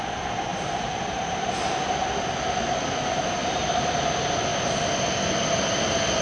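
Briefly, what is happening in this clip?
E7/W7-series Shinkansen train pulling into the station as it slows, growing steadily louder as it nears. A whine falls slowly in pitch as the train slows, over a steady high-pitched squeal.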